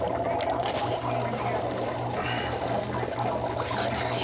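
Small aquarium running: a steady low hum with water trickling and bubbling, and one sharp click near the end.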